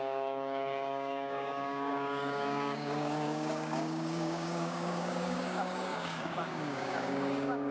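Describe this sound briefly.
Engine of a racing car on track, revving hard: its pitch climbs under acceleration and drops back at each gear change.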